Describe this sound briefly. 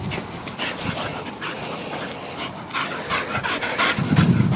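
A dog panting in short quick breaths close by.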